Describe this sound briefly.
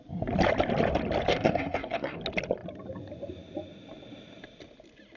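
Diver breathing underwater through a regulator: a faint hissing inhale.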